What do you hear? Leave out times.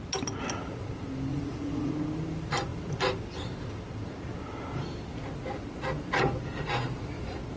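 A copper tube handled against a steel machine vise and the point of a scribing block: scattered light clicks and knocks, with faint scraping between them.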